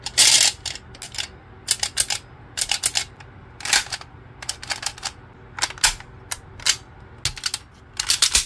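Hard plastic clicks and clacks from a Kamen Rider Geats toy belt and its buckles being handled, turned and snapped into place. The clicks are sharp and come singly and in quick pairs at uneven intervals.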